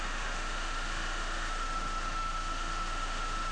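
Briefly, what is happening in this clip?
Vauxhall Vectra 1.9 CDTi diesel engine idling steadily, with a steady high-pitched whine over the engine note. The alternator is not charging, a fault traced to its overrunning alternator pulley.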